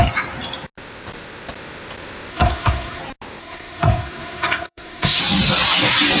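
A handful of faint, separate clicks of a computer being operated through a video-call microphone, then a steady hiss for about the last two seconds.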